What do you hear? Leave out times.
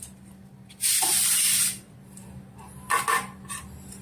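Stainless steel thali clinking and knocking as food is served onto it.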